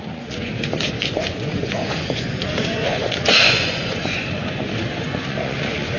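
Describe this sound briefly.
Steady low outdoor background noise.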